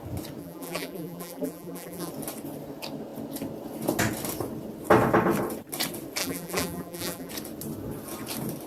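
Gloved hands punching down and kneading risen yeast dough in a bowl: faint soft squishing and patting, with one louder scuffing sound about five seconds in.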